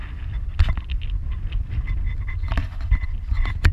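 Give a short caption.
Wind buffeting an action camera's microphone as a low, uneven rumble, with a few sharp clicks or knocks.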